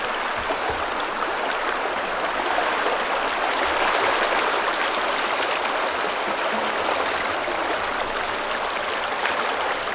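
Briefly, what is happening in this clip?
Shallow, rocky stream flowing over riffles: a steady rush of water.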